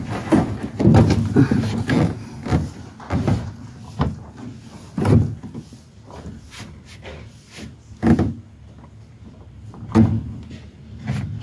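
Irregular clunks and knocks of parts being handled during clutch master cylinder work: a string of short, separate knocks with quiet gaps between them, the loudest about a second in.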